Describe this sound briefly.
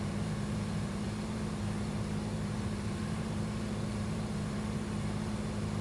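A steady, unchanging mechanical hum with a strong low note and overtones: an engine or motors running at constant speed.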